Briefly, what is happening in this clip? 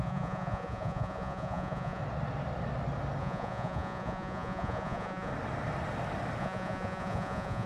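Steady road traffic noise with a low engine rumble underneath.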